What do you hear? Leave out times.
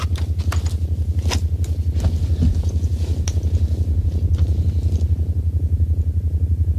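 Low, rapidly pulsing electrical hum of a science-fiction machine.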